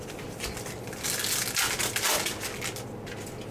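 Donruss Optic football trading cards sliding against each other as a stack is thumbed through: a faint rustle with a couple of light clicks of card stock near the middle.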